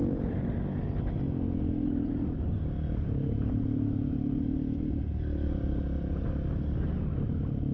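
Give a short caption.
Off-road vehicle engine running on a trail ride, its pitch rising and falling with the throttle.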